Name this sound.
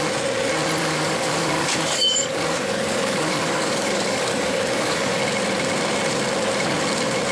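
metal lathe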